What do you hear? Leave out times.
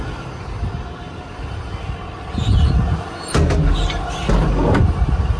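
Truck service-body compartment door and its latch being handled.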